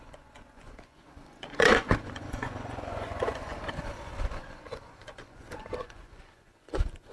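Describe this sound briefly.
Knocks and clatter of a metal electric-motor housing with its rewound stator being handled and turned upright on a wooden box.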